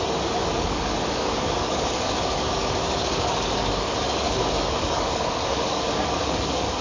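Mammut VM7 single-needle lockstitch quilting machine running steadily on a mill floor: an even mechanical running noise with a faint steady hum.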